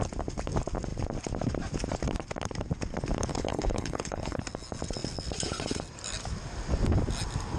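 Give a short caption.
Spinning reel and rod rattling and scraping as a hooked yellowtail snapper is reeled up to a bridge, with wind on the microphone.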